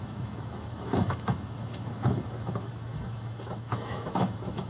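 A few sharp knocks and clicks of the toilet's seal parts being handled as a new rubber bowl seal is fitted on a porcelain Dometic/Sealand RV toilet. The loudest comes about a second in, with smaller ones around two and four seconds.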